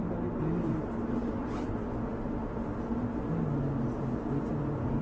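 Interior of a JR Kyushu 817-series electric train standing in the station: a steady equipment hum with a muffled voice wavering faintly through the car.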